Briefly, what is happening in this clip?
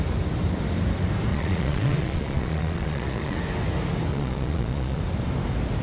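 Heavy city road traffic: a steady rumble of passing buses, cars and other engines.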